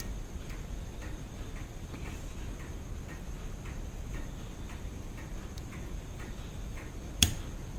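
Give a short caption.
Steel tweezers working on a Seiko 5 automatic watch movement: faint rapid ticking and small metal clicks throughout.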